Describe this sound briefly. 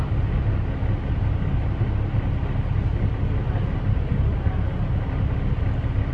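Double-decker bus's diesel engine idling with a steady low hum while the bus stands still, heard from inside the upper deck.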